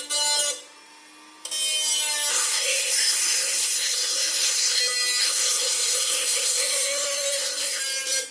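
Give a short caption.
Black+Decker RT18KA rotary tool running a small cutoff wheel through the metal side of a tin can: a steady high motor whine with a gritty, hissing screech of the cut.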